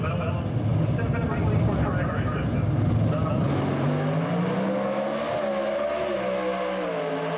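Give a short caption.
Top Sportsman drag car's engine running loudly at the starting line.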